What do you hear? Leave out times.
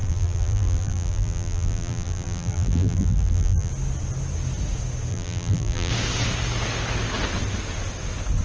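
Low, steady drone of a distant paramotor engine.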